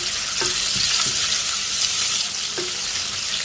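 Sliced shallots sizzling steadily in hot oil in a stainless steel pot, being fried until fragrant, while a silicone spatula stirs them and scrapes or taps the pot a few times.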